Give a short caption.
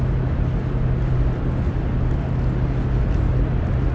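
A steady low mechanical hum over a noisy street background.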